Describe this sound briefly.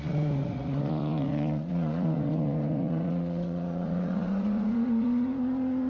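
Off-road race vehicle's engine revving hard through a dirt bend, its pitch rising and falling with the throttle.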